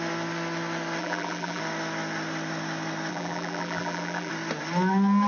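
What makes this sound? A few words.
hum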